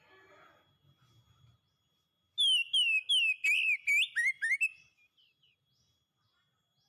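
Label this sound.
magpie-robin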